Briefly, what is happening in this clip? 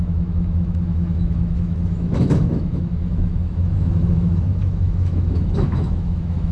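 Pickup truck engine running steadily at low revs while it backs up to a gooseneck trailer.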